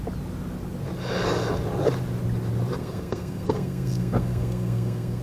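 Fishing reel being cranked as a hooked bass is fought from a boat: a short whirring rush about one and a half seconds in, then several sharp clicks and knocks, over a steady low hum.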